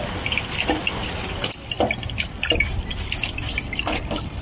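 A thin stream of water from a foot-pedal handwashing station's pipe spout running over hands as they rinse off soap, dripping and splashing into the basin in small irregular patters.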